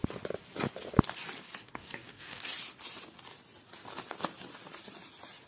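Paper rustling and crinkling as a paper envelope and a folded printed leaflet are handled and unfolded, with a few sharp paper snaps in the first second and a half, then fainter rustling.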